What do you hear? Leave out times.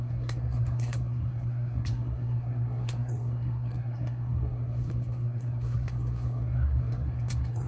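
A steady low hum of machinery, with faint scattered clicks of cats chewing their food and a few short high bird chirps.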